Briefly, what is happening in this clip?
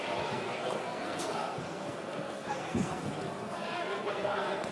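Indistinct voices and calls echoing in a large sports hall, with a few short dull thumps on the mats scattered through.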